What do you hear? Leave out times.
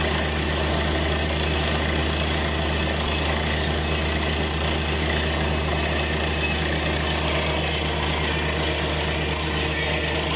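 Truck-mounted water-well drilling rig running steadily: its engine drones, over the hiss and splash of water and cuttings blown out of the borehole around the drill pipe.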